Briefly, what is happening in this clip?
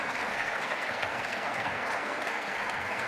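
A large auditorium audience applauding, a steady dense wash of clapping hands.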